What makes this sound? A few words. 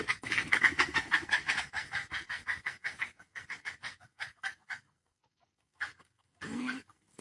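junglefowl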